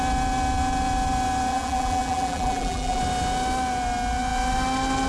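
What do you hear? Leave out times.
Brushless motors and propellers of an iFlight Chimera 7 long-range FPV quadcopter whining steadily in flight.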